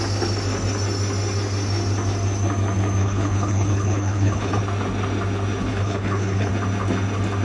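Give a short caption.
Electric-driven meat grinder running steadily, its motor and belt-driven wheel giving a strong, even hum, while chocolate eggs are ground in its hopper.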